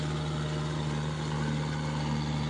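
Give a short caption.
Kubota tracked rice combine harvester's diesel engine running steadily while it cuts rice, with the machine's drive and threshing noise.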